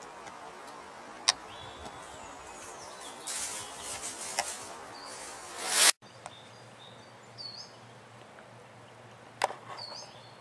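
Outdoor woodland ambience with small birds giving a few short high chirps. A rustling noise swells and cuts off abruptly about two-thirds through, and a single sharp click comes about one and a half seconds in.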